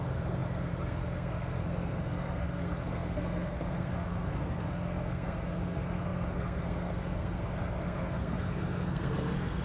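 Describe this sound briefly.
Ford 7.3 Powerstroke turbo-diesel V8 in a 1996 F350 pulling steadily at highway speed, heard from inside the cab.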